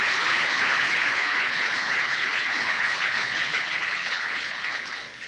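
Audience applauding: dense, steady clapping that dies away near the end, heard on an old cassette recording.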